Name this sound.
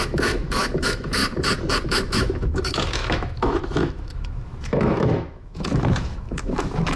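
ratchet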